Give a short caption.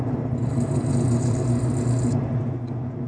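Wood lathe humming as a thin tool cuts a groove into a spinning almond root ball blank, the cutting hiss coming in passes with brief breaks.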